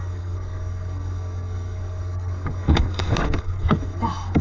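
Steady low electrical hum picked up by the microphone. From about three seconds in it is joined by a quick run of sharp clicks from a computer keyboard and mouse.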